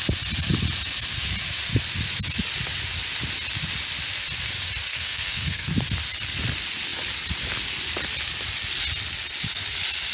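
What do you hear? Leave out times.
Thick-cut bacon slabs sizzling steadily on a hot black steel griddle plate over a campfire. A few sharp clicks and knocks come through the sizzle.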